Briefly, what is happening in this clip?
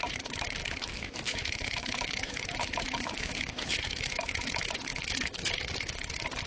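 Close-miked wet chewing and lip-smacking of rice and meat curry eaten by hand, a dense run of small moist clicks and squelches.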